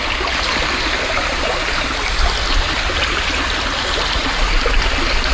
中路坑溪, 埔里鎮桃米里 - Stream
Stream
Binaural recordings
Sony PCM D100+ Soundman OKM II